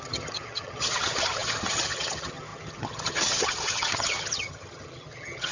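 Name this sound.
water splashing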